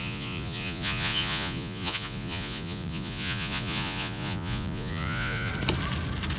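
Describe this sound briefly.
Hands crumbling moulded clumps of dry sandy dirt: a grainy crunch and the trickle of falling grains, with a few sharp clicks.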